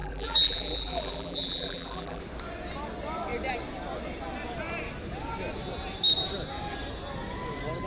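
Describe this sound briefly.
Wrestling-hall ambience: wrestling shoes squeaking on the mats throughout, over general crowd chatter.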